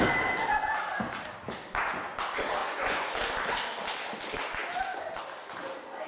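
Theatre audience bursting into loud laughter at an onstage pratfall, with scattered clapping joining in from about one and a half seconds in.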